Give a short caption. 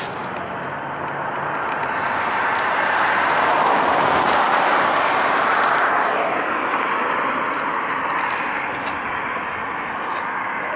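A car driving past on the road.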